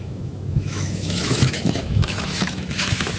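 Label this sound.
leaves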